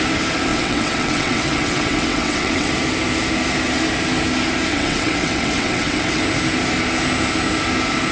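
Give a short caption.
Drum coffee roaster running mid-roast, its rotating drum and air fan making a steady whir.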